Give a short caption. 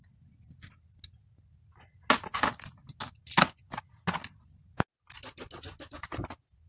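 Small metal and plastic parts of a Shimano Altus rear derailleur being taken apart by hand over a plastic tray.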